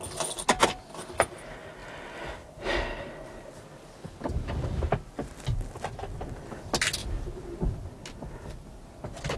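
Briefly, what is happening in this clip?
A bunch of keys jangling in hand, with scattered small clicks and knocks of handling in a quiet light-aircraft cockpit, the engine not yet running.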